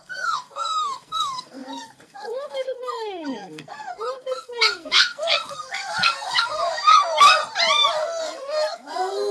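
Several Old English Sheepdog puppies whimpering and crying together, high-pitched calls that rise and fall. Early on single short cries come about twice a second, with one long falling cry; from about halfway the cries overlap in a busier chorus, loudest near three-quarters through.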